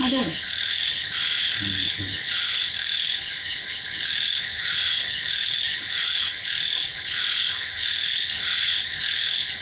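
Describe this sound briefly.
A night chorus of frogs calling steadily in evenly repeating pulses.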